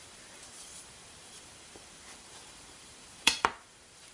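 Two quick, sharp clinks of a kitchen utensil about a fifth of a second apart, near the end, over faint soft sounds of fingers pressing a patch into the edge of rolled-out pie dough.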